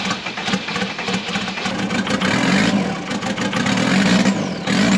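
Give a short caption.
VW Vanagon Westfalia's turbo diesel engine, with a straight pipe off the turbo, starting cold just after its fuel system has been bled.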